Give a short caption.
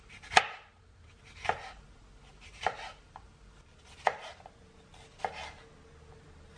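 Chef's knife cutting a red bell pepper on a wooden cutting board. Scattered knocks come first as the pepper is cut open and seeded.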